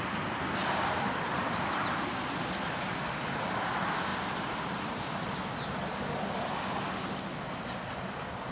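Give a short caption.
SR Lord Nelson class steam locomotive No. 850 working a train of coaches.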